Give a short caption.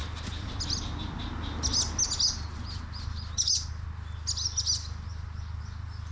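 Wild birds chirping.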